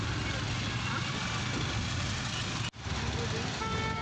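Steady road and wind noise of a moving vehicle heard from inside with the window open, a low rumble throughout. It cuts out for an instant about three seconds in, and a vehicle horn starts sounding just before the end.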